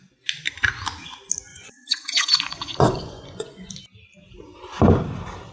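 Spoon stirring wet rice in a ceramic bowl: soft squishy clicks and scrapes, with two sharper knocks about two and a half and four and a half seconds in.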